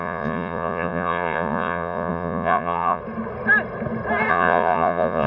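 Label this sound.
whistle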